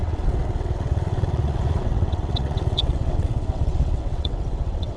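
Motorcycle riding along: a steady low rumble of engine and wind, with a few short, faint high ticks in the second half.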